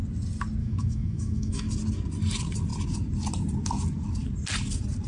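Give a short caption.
Light clicks and rubbing as the old oil filter housing is handled and its rubber O-rings are worked off.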